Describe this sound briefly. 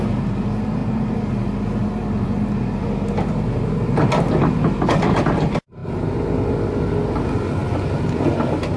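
Hitachi ZAXIS compact excavator running steadily as it digs, its engine hum broken by a few short knocks and clanks from the arm and bucket.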